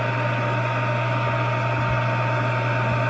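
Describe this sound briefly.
Steady whirring hum and blowing of hot-air rework equipment, a board preheater and hot-air station, with a constant thin whine over it, as a logic board is heated to desolder an inductor.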